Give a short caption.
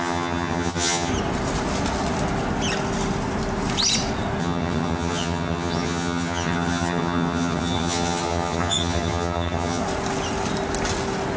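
Brown-eared bulbuls feeding in a berry-laden shrub.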